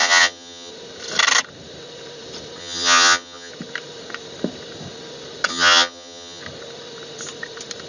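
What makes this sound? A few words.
cordless drill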